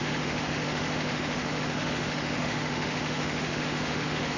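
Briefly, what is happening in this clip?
A band sawmill running steadily as it saws through a large log: a constant machine hum with a faint high whine over it, unchanging throughout.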